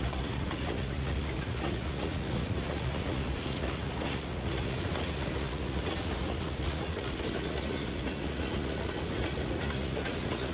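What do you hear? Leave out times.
Freight train cars rolling past: a steady rumble of steel wheels on rail, with clicks as the wheels cross rail joints.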